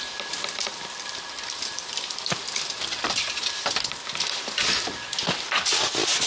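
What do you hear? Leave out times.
Melting snow dripping and crackling.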